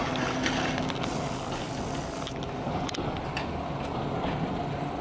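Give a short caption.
KTM tram running on street track.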